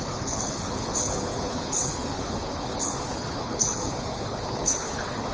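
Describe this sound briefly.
Swamp ambience: a steady low hiss of open air.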